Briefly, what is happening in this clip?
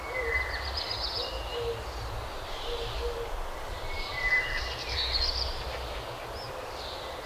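Birds calling in a wetland.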